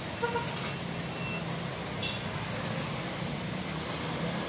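Street traffic noise: a steady hum of vehicle engines on the road, with one short beep about half a second in.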